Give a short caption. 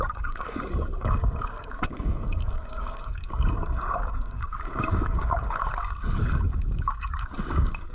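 Gurgling, sloshing water over a steady low rumble.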